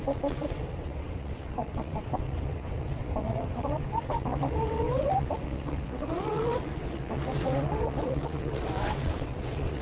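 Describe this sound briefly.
Small flock of barred hens calling softly while foraging: short rising calls come in scattered groups, over a faint steady low hum.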